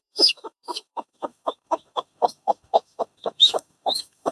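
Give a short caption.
Mother hens clucking to their chicks while the chicks peep.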